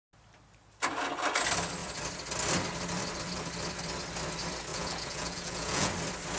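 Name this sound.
car engine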